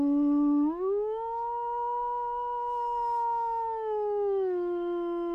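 A man howling through cupped hands in imitation of a wolf: one long howl that climbs in pitch about half a second in, holds, and steps down to a lower note about four and a half seconds in.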